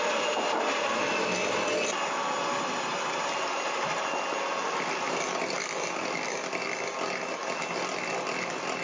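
Hand-held electric mixer running steadily, its beaters whisking butter, sugar and eggs in a glass bowl. The sound drops a little about one and a half seconds in.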